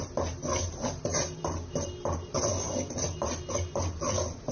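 Perforated metal ladle scraping and stirring dry rice flour around a hammered aluminium kadai, in an even run of strokes about three a second: the flour being dry-roasted.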